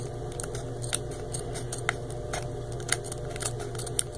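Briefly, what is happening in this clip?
Scissors snipping across the top of a Pokémon card booster pack's foil wrapper.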